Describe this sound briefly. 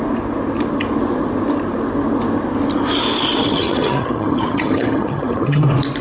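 A person eating: chewing with short crunches now and then, and scattered light clicks of cutlery against a dish or pot.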